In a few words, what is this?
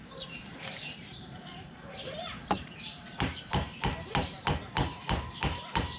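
hand tool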